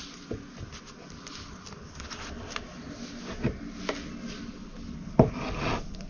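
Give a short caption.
Soft rubbing and squishing sounds of pide dough being worked by hand with egg wash.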